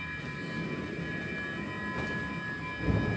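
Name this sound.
metro train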